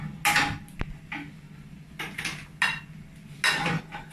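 Cookware being handled on a gas stove: a frying pan and a utensil make several short knocks and scrapes, with one sharp click about a second in.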